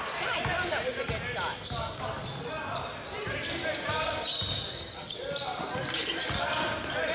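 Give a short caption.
Basketball game on a hardwood gym court: sneakers squeaking on the floor in several short bursts, the ball bouncing on the dribble, and players' voices echoing through the large hall.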